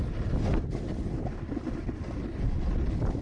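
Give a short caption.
Wind buffeting the microphone of a Samsung Gear 360 camera on a moving snowkiter: a loud low rumble that rises and falls, with a few brief hissy surges, mixed with a snowboard running over hardpack snow and ice.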